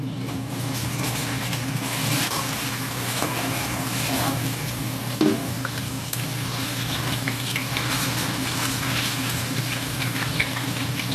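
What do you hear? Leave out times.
A steady low hum runs throughout.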